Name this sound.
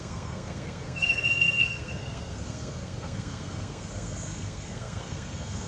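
engine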